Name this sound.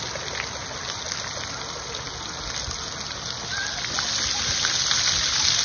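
water jets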